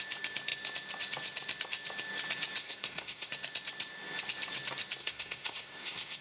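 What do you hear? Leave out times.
Steady whoosh of a coal forge's blower.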